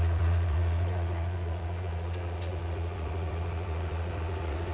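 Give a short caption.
Corn combine harvester's diesel engine and machinery running steadily, heard from the cab as a deep, even drone.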